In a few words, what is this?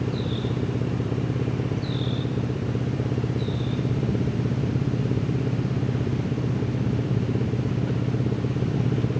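vehicle engine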